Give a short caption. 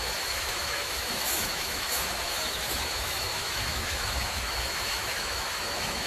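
Night insects trilling steadily on one unbroken high note, over a faint low rumble.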